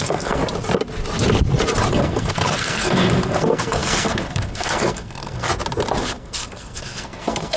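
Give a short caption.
Close scraping, rubbing and irregular knocks as wiring is pulled through a cabinet opening and an RV water heater is slid into its wall cutout.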